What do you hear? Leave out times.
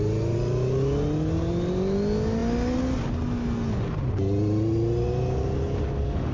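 Honda sport motorcycle engine accelerating.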